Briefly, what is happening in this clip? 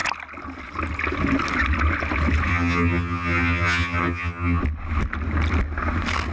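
Seawater sloshing and splashing around a surfer's body-mounted action camera as it goes in and out of the whitewater, over a constant deep rumble.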